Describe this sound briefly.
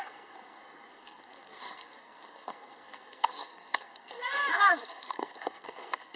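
Children's voices calling and shouting during a game of football, with a few sharp knocks of the ball being kicked.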